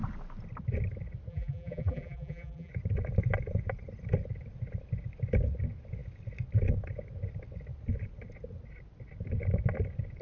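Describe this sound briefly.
Choppy lake water slapping and splashing against a fishing kayak's hull in irregular knocks and washes.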